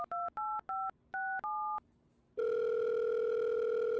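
Mobile phone keypad tones as a number is dialled: about six quick two-note touch-tone beeps, then after a short gap one ring of the outgoing call's ringing tone, a steady tone for about two seconds.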